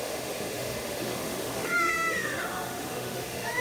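Steady low rumble of a boat running along a mangrove channel. About two seconds in, a high meow-like call rises and falls, and a second, shorter one follows near the end.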